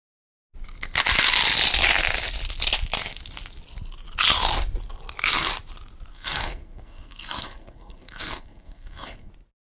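Crisp vegetables crunching: one long, loud crunch, then a run of single crunches about once a second that fade, before the sound cuts off suddenly.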